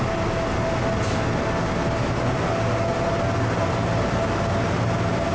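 Hanshin red-bodied electric railcar standing at the platform with its on-board equipment running, heard from inside the driver's cab: a steady electrical hum with a constant high whine held over it.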